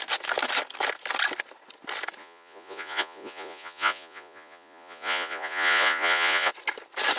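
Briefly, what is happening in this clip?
Large cardboard box being handled and opened: irregular scraping, rustling and sharp knocks of cardboard.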